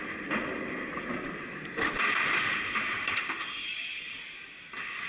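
Wind rushing over a chest-mounted camera and the rattle of a steel inverted roller coaster train running on its track, with a burst of clattering about two seconds in. The noise dies down as the train slows toward the station near the end.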